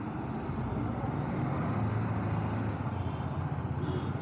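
BMW G 310 R motorcycle's single-cylinder engine running at low speed in traffic, picking up a little about a second in, with other street traffic around.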